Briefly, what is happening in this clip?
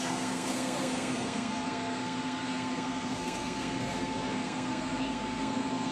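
Steady machine hum with an even hiss, like ventilation or an appliance running.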